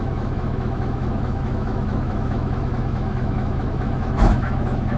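Engine idling steadily with a low hum, and one sharp knock near the end.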